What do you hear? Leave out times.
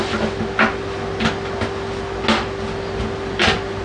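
Plastic bidet toilet seat being handled and fitted onto the bowl.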